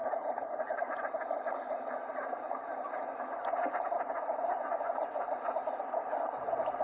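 Northern shoveler ducks calling in a dense flock chorus: many rapid, overlapping short calls run on without a break, played as a duck call for hunters.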